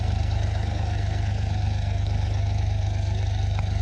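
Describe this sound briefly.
Turbocharged Detroit Diesel 6V92, a 9-litre two-stroke V6 diesel, idling steadily.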